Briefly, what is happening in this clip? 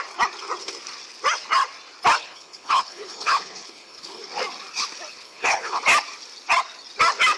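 Several dogs barking rapidly and without pause at a snake they are fighting, barks overlapping with a few yips and whines.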